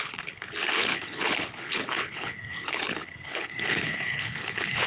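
Dry leaf litter and soil rustling and crackling under a hand that digs around a wild mushroom to pick it, in irregular crunchy bursts, loudest about a second in and again near the end.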